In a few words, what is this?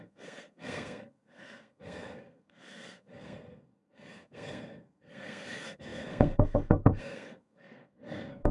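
door knocking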